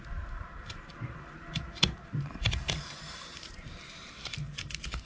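Fillet knife cutting along a bluefin tuna's backbone, the blade ticking against the spine in a scatter of light clicks, with a short scraping hiss about two and a half seconds in.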